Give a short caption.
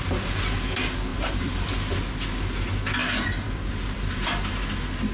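Steady low hum of the ship's machinery carried through a small cabin bathroom, with a few light clicks and clinks.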